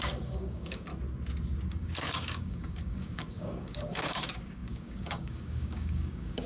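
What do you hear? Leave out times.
Irregular small clicks and taps of a hand transfer tool and metal latch needles on a knitting machine's needle bed as stitches are lifted and moved from needle to needle for lace eyelets.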